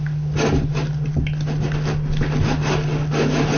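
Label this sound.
stirring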